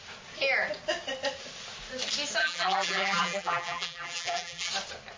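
Indistinct voices of children and adults in a room, with a short high falling cry about half a second in. Light crackling of paper as a birthday card and envelope are handled.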